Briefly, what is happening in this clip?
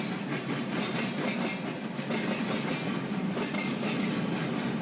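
A BNSF freight train's cars rolling past: a steady, loud rumble from wheels on rail, with a continuous run of clicks as the wheels cross the rail joints.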